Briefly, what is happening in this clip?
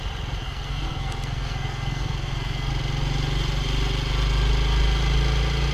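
Motorcycle engine running under way.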